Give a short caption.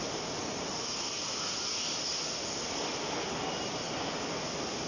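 Steady, even hissing workshop noise that does not rise or fall, with no distinct welding strikes or clanks.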